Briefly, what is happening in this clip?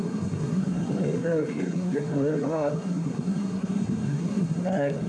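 Propane foundry burner running with a steady, even roar, fed at about 20 PSI, its flame swirling around the crucible as the melt heats.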